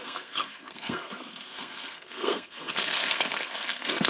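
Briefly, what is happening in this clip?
Cardboard box being opened: a blade slits the packing tape and the flaps are pulled back, with sharp scrapes and clicks.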